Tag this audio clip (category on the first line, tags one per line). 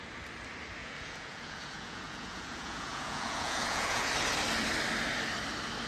Sound effects > Vehicles
car
road